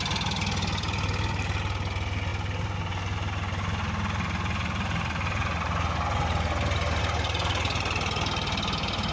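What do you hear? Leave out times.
Sonalika DI-745 III tractor's three-cylinder diesel engine running steadily, heard from the driver's seat while driving.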